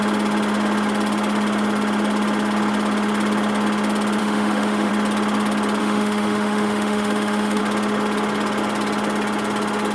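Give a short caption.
Steady machine hum: one constant low tone with fainter overtones above it over a light hiss, unchanging throughout.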